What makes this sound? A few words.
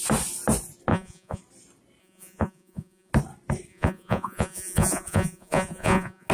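baking pan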